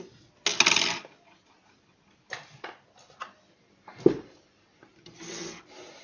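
Handling noise: a router's circuit board and plastic case rubbing, scraping and clicking against a wooden desk as they are set down. The loudest sound is a sharp knock about halfway through.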